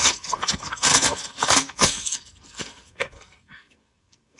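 Plastic packaging crinkling and rustling in irregular crackles as a plastic seal strip is peeled and pulled off a toy capsule egg. The crinkling thins out about three seconds in and gives way to silence for the last second.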